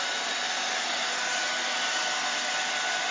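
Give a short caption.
Remington hand-held hair dryer running steadily: a constant rush of blown air with a thin steady whine under it.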